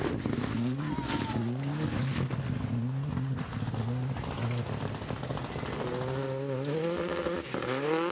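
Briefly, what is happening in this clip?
Rally cars passing flat out one after another, their engines revving hard through quick gear changes, with sharp cracks in between. One car's engine climbs steadily in pitch.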